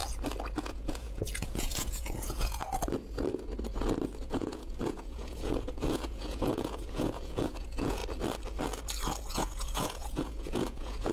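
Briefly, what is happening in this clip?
Ice being bitten and crunched between the teeth.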